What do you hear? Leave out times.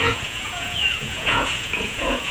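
A pen of piglets grunting and squealing while they feed, many short overlapping calls at once.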